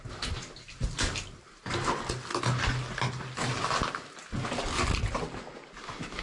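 Footsteps sloshing and scraping through shallow drain water and loose rock in a mine tunnel, an irregular run of splashes and knocks.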